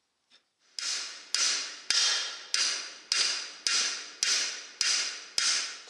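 A hammer striking the steel disc blades and spools of a disc-harrow gang: about ten metal blows, a little under two a second, each ringing and dying away before the next.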